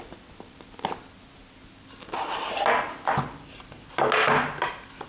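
Small cardboard product box handled and opened by hand. A few light taps, then two bouts of sliding, rubbing noise as the lid is drawn off; the louder one is about four seconds in.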